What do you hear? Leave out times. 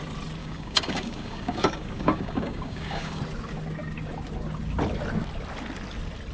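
Small boat's hull sound with water lapping and a steady low hum, broken by a few sharp clicks and knocks from unhooking a fish with pliers on the deck.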